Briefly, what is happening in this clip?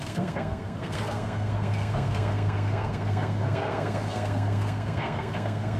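Caterpillar 315 hydraulic excavator's diesel engine running steadily, its drone swelling and easing as the machine works. Over it, wooden debris cracks, splinters and clatters as the bucket and thumb break up and shift the wreckage, with several sharp crashes.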